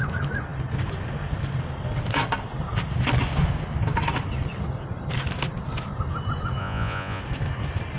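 A small knife cutting and peeling a red onion on a bamboo cutting board: a few sharp cuts and taps, the loudest about two seconds in. A bird trills twice faintly in the background, near the start and again later.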